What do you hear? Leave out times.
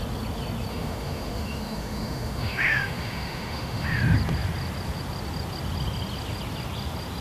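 Meadow ambience: an insect chirring continuously in a steady, high, rapidly pulsing trill.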